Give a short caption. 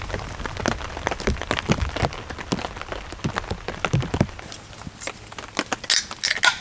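Wood campfire crackling with many scattered pops and snaps, mixed with rain pattering on a tarp.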